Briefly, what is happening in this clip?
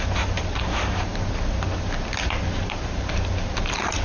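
Paper being handled with a small plastic craft tool: a handful of scattered soft clicks and crinkles over a low steady hum.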